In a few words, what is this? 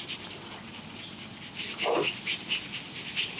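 hair brush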